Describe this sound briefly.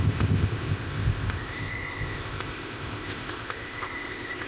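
Wild birds calling.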